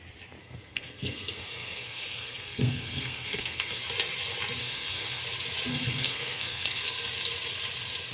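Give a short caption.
A few light clicks and taps of utensils against dishes.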